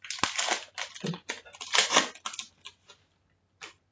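A Yu-Gi-Oh! booster pack's foil wrapper being torn open: a quick run of crinkling rips, thinning to a few light ticks near the end.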